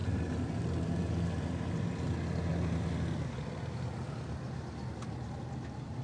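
Outboard motor of a small boat running steadily on floodwater, a low hum that eases slightly about halfway through.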